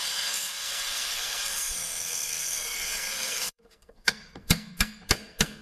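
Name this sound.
power tool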